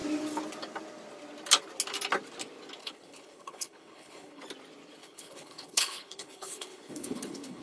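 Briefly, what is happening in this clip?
Scattered light clicks and knocks from hand work on a van's stripped front end, a few sharper ones standing out, over a faint workshop hum.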